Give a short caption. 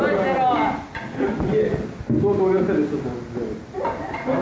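Indistinct speech: people talking, with nothing else standing out.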